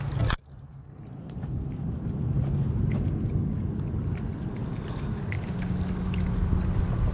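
Wind buffeting the microphone as a low, unsteady rumble, with one sharp knock about half a second in.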